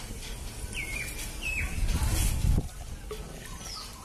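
A small bird chirping twice, about one and one-and-a-half seconds in, each a short falling call. A brief low rumble follows about two seconds in.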